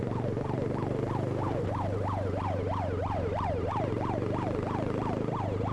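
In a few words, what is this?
ambulance siren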